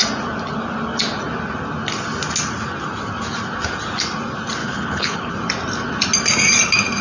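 Spoon and fork tapping and scraping on a plate during a meal, with scattered light clicks and a short ringing metal clink near the end. A steady low hum runs underneath.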